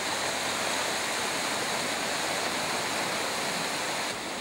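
Floodwater rushing steadily over overflowing lock sluices, a continuous noise of pouring water. Its level drops a little about four seconds in.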